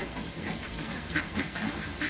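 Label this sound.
duck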